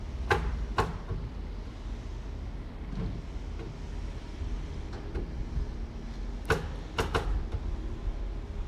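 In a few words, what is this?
construction work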